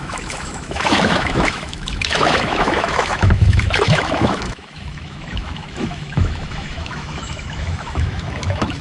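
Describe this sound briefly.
A kayak being paddled: paddle strokes splashing in the water at an uneven pace, with a few sharp knocks along the way.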